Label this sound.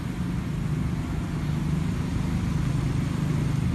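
engine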